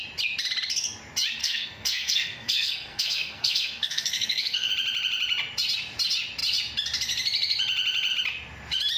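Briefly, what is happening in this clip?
Caged long-tailed shrike (cendet) singing a loud, long, rapid stream of sharp chirps and chattering, in the style of Eurasian tree sparrow (burung gereja) calls.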